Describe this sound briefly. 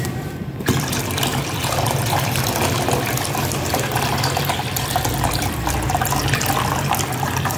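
Water poured from a plastic bucket into a plastic-lined box, splashing steadily.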